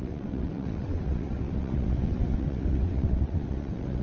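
Wind buffeting the microphone in a loud, gusting rumble, over the wash of sea waves on the shore; it swells a little in the last second and a half.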